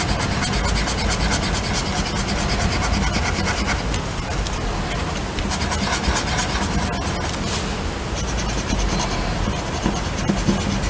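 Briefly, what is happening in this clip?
Grey colouring pencil scratching across card in rapid back-and-forth shading strokes.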